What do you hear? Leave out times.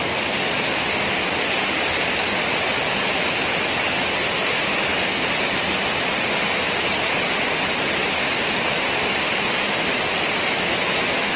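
Water pouring over a wide, low weir and falling into the pool below: a loud, steady rush of water with no break.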